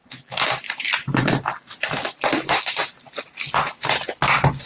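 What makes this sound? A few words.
card pack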